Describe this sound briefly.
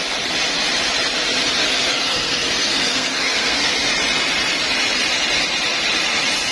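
Band sawmill running and cutting lengthwise through a large log: a steady, loud rush of the saw blade in the wood over the machine's running motor.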